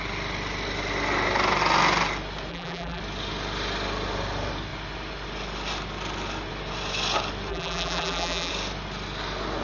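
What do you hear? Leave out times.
A wood lathe's electric motor starts up and runs with a steady hum while a hand chisel cuts and scrapes the spinning mahogany handle.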